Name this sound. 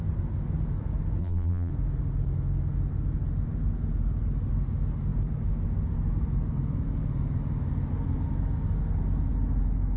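truck engine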